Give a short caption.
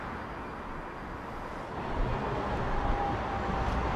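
Yellow city trams running on street track: a steady rumble of wheels on rail.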